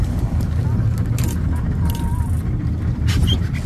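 Steady low rumble of the boat's engine running, with a few faint light clicks over it.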